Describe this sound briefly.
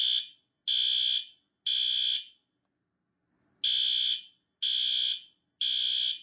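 System Sensor SpectrAlert Advance P2R horn strobe sounding its horn at full volume, really loud and high-pitched.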